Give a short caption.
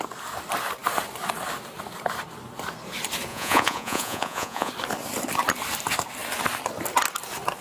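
Clothing rustling and scraping against a body-worn camera's microphone during a pat-down search, a dense run of irregular rubs and knocks.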